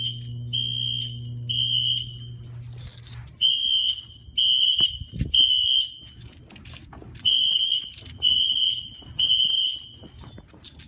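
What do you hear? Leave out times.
Wheelock fire alarm horns sounding the temporal-three evacuation pattern.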